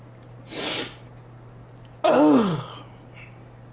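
A man in a fit of helpless laughter: a sharp gasping in-breath, then a sudden loud cry that falls in pitch.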